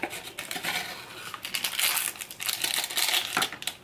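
Crinkling and rustling of a cup of instant noodles being opened: the lid peeled back and the plastic seasoning sachets handled, with many small clicks and a louder stretch of crackling in the middle.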